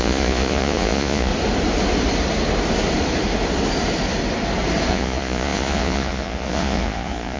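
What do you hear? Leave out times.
Elevated subway train passing along the tracks overhead.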